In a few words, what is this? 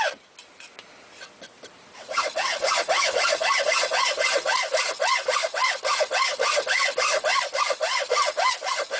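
hacksaw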